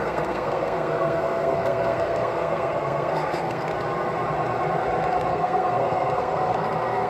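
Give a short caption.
Model train's double-stack container well cars rolling past on the track: a steady rattle of small metal wheels running over the rail joints.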